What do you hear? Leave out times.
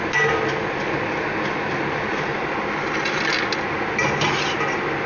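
Metal utensils clinking against steel dishes.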